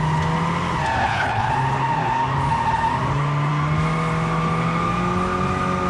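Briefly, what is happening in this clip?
Drift car's engine revving up and down again and again through the corners, with long wavering tyre squeal from the sliding tyres, heard from inside the cabin.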